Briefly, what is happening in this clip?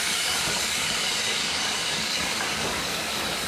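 Industrial saddle-tank steam locomotive passing close with a goods train: a loud, steady hiss of steam.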